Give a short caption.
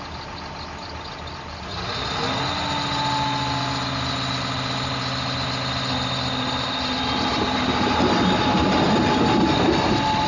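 A John Deere 850K crawler dozer's six-cylinder diesel engine idling.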